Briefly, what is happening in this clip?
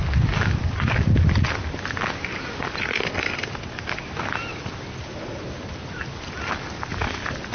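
Footsteps on a gravel path: an irregular run of short crunches and clicks.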